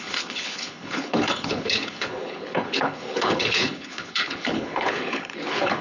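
Irregular knocks and clunks of a Ducati 999S front wheel being worked free and lifted out from between the fork legs, with sharp clatters near the middle and again near the end.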